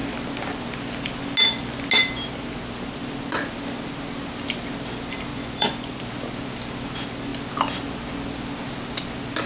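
A metal utensil clinking against a bowl as a child is fed: about six sharp clinks at irregular intervals of one to a few seconds, each with a brief ringing tone.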